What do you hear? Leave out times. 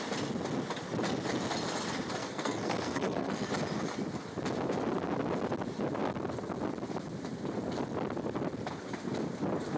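Chicago, North Shore & Milwaukee interurban car 251 running along the track: a steady rumble of steel wheels on the rails with a scattering of clicks over rail joints.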